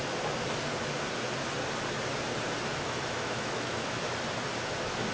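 Liquid nitrogen boiling hard as a room-temperature mock-up photomultiplier array is lowered into it: a steady, even rushing hiss.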